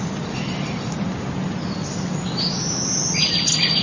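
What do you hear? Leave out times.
High bird chirps scattered throughout.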